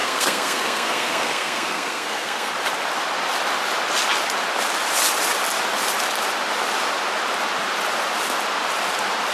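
Steady outdoor background hiss, with a few faint soft rustles and taps.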